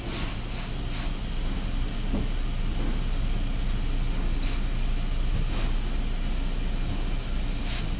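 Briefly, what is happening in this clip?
Steam pressing equipment in a dry-cleaning shop: a steady machine drone with a constant low hum, broken by several short hisses.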